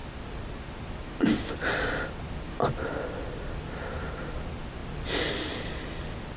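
Soft movement sounds of a man getting up from a floor mattress and walking across a carpeted room: a sharp knock about a second in, another short knock a little later, and faint rustling of bedding and clothes. A breathy rustle swells and fades around five seconds in.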